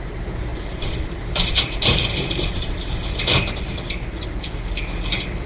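Newborn rat pups stirring in their nest bedding: a scatter of small clicks and faint high squeaks over a steady low hum, with a sharper click about three seconds in.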